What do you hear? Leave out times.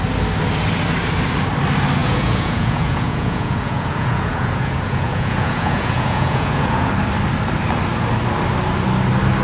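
Boeing 777-300ER's GE90 jet engines at takeoff thrust during the takeoff roll: a steady jet roar that grows louder as the airliner approaches.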